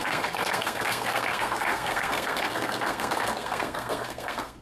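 Audience applauding: dense clapping that starts at once and dies away near the end.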